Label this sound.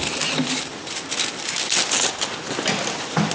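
plastic shavings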